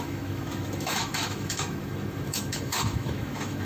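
A few sharp clicks and knocks spread over a few seconds, one of them the room's light switch being flipped off, over a faint steady hum.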